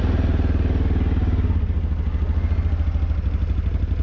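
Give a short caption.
ATV (four-wheeler) engine running while riding, a steady low drone.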